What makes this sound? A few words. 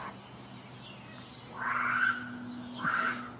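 animal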